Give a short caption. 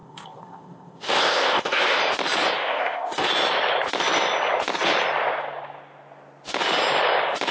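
Modern Outfitters MC6 AR-15 rifle fired unsuppressed in semi-automatic.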